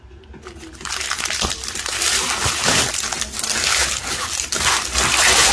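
Clear plastic zip-lock bags of diamond-painting drills crinkling and rustling as the strip of bags is handled and spread out, starting about a second in.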